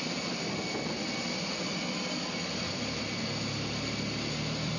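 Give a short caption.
Jet whine from an Airbus A320 on the ramp during pushback: steady and loud.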